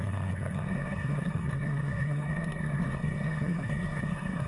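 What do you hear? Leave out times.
Motorcycle engine running at track speed, loud and steady. Its note shifts with throttle and gears.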